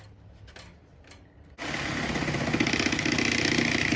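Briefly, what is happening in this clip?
Power saws making relief cuts in an 8x8 wooden deck post.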